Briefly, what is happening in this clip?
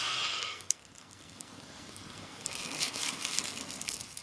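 About four long breaths blown into a bundle of dry leaves wrapped round smouldering steel wool, with the dry leaves crinkling and crackling in the hands. The blowing brings the glowing wire wool to flame.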